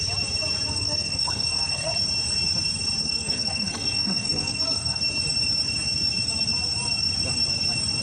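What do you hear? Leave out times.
A steady, high-pitched insect drone, unbroken, over a low background rumble.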